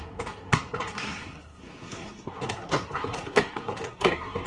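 Steel floor jack being moved and worked under a car: a run of irregular metallic clicks and clanks, sparser for a moment in the middle.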